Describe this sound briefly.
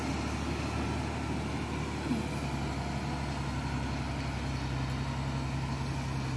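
SHACMAN tipper truck's diesel engine running steadily as the truck drives over a dirt track, its pitch shifting a few times.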